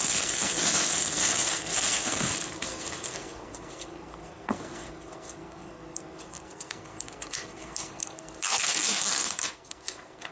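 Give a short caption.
Plastic bubble wrap crinkling and rustling as it is handled and unwrapped, in long stretches.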